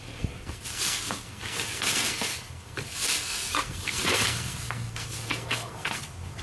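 Clear plastic trash bag crinkling and rustling in irregular bursts as a pole pokes and pushes through the papers and books inside it.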